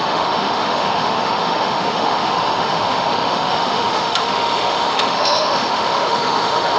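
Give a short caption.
Small electric flat-die feed pellet mill running steadily, its rollers pressing feed mash through the die into pellets, with a few sharp clicks.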